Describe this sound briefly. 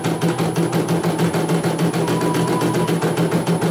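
CNY E900 portable computerized embroidery machine stitching a design.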